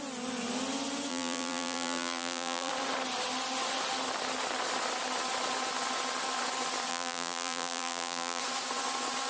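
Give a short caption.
Propellers and motors of a DJI Mavic 2 Pro quadcopter drone heard at very close range from a camera mounted on top of it.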